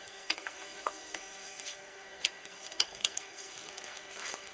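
Mustard seeds and dried red chillies frying in hot sesame oil in a steel kadai for tempering: a high sizzle that fades about two seconds in, with scattered sharp pops and ticks as the seeds splutter against the pan.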